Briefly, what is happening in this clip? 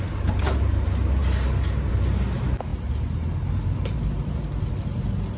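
Steady low rumble of a busy outdoor street-food stall, with a few sharp clinks of metal utensils.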